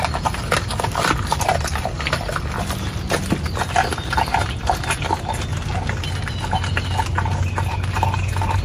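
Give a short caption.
Pit bull chewing a raw whole chicken, crunching the bones: irregular wet crunches and snaps.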